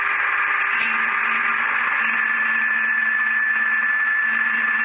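Metal lathe running while parting off a brass workpiece: a steady, loud hiss with a constant high whine that grows stronger partway through.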